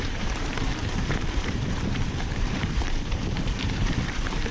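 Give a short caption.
Mountain bike riding over a gravel road: wind rushing over the microphone and knobby tyres rolling on loose gravel, with a scatter of small ticks from grit under the tyres.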